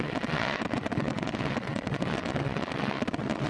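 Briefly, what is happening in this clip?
Fireworks display.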